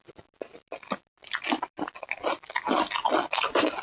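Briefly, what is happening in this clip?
Close-miked chewing and wet mouth clicks of a person eating smoked pork and rice by hand, in short irregular bursts.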